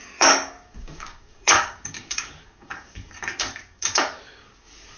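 Casino chips being handled at the table's chip rack: a string of five or six sharp clacks, the loudest about half a second in.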